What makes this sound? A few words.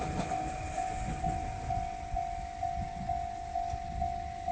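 crossing bell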